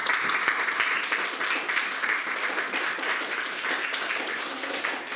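Audience applauding: many hands clapping in a dense, steady run that dies away near the end.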